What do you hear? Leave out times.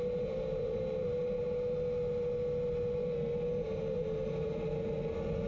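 Propeller motor of a camera-carrying remote-controlled aircraft running at a steady cruise, a constant hum whose pitch wavers only slightly, with wind rushing over the onboard microphone.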